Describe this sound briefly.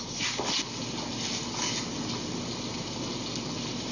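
A steady hiss, with a few soft clicks and rustles scattered through it.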